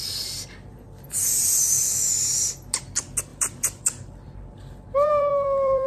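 A six-month-old baby girl lets out one long coo about two-thirds of the way through, sliding slightly down in pitch. Before it come a rustling hiss and a quick run of about six sharp clicks.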